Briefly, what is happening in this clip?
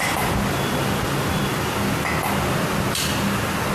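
Relays on an industrial washing machine controller board clicking as the running wash program switches its outputs on and off: about six sharp clicks, mostly in close pairs, over a low steady hum.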